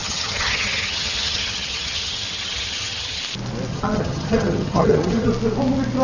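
Pork belly strips sizzling on a tabletop grill plate, an even hiss that cuts off suddenly about three and a half seconds in. Voices follow.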